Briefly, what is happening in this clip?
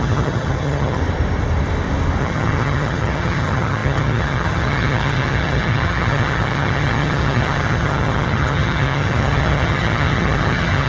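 Steady low rumble of a CSX freight train approaching out of sight, heard mixed with outdoor noise.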